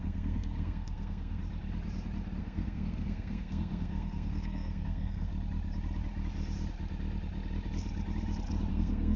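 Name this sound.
motorcycle engine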